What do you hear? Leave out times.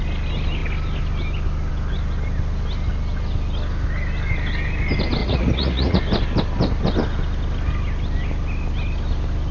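Wild birds chirping and singing.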